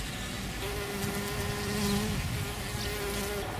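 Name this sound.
insect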